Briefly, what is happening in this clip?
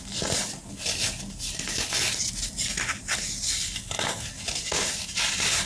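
Hands squeezing and crushing clumps of powdery baking soda: a run of irregular crisp crunching and snapping over a soft powdery hiss.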